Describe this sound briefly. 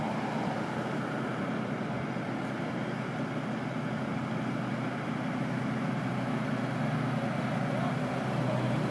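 Steady road traffic noise with a truck engine running at a constant speed underneath.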